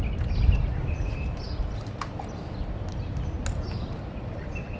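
Outdoor ambience: short high bird chirps about every second over a low rumble, with two light clicks about two and three and a half seconds in.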